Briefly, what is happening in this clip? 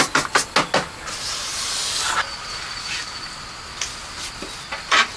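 Sharp taps and knocks of hand tools at work, irregular and often in runs of several quick strokes.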